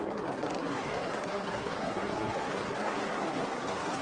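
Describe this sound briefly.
Steady wind rushing over the microphone of a camera riding on a moving Suzuki Raider R150 motorcycle, with the bike's road and engine noise underneath.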